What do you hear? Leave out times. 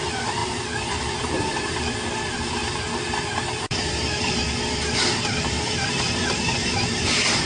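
A steady machine hum.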